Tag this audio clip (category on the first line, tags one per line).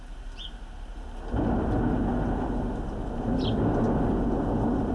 Soundscapes > Urban
field-recording
vibrations
wind
bird
geophone
contact-mic
door
urban
ambient
nature
storm
birds
rain
ambience
sound-design
weather
thunder
internal
thunderstorm
atmosphere